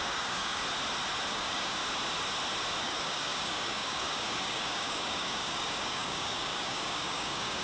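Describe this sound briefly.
JetCat model jet turbine heard from a camera mounted on the plane: a steady whine at low power.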